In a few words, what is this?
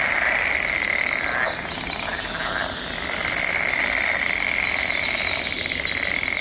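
birds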